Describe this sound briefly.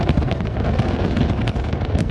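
A dense barrage of aerial firework shells bursting, with loud bangs and crackles overlapping so closely that there is no pause between them.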